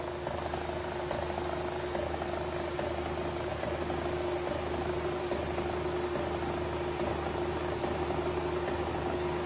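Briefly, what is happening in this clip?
Horizontal milling machine running as its arbor-mounted cutter mills a metal block: a steady mechanical hum with one held tone.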